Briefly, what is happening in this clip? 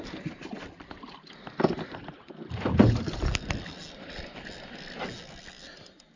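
Clicks and knocks of handling and fishing gear in a small aluminium boat.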